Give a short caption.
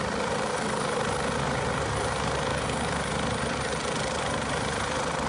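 Rescue helicopter hovering close by: a loud, steady rotor and engine noise.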